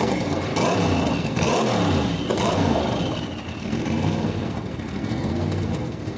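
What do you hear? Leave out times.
Sauber-Mercedes C11's M119 5.0-litre twin-turbo V8 idling steadily with a slight waver.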